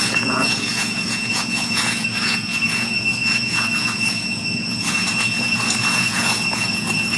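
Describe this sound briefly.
Dry leaf litter rustling and crackling as macaques shift about and handle twigs.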